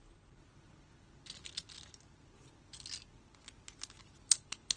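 Small plastic toy makeup pieces being handled by hand: short rustles, then a run of sharp plastic clicks and taps, the loudest in the last second.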